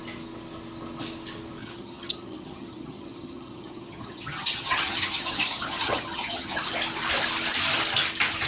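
Siberian husky puppy splashing in shallow bathwater: a few small splashes at first, then from about halfway through continuous, louder splashing as it stands and paws at the water.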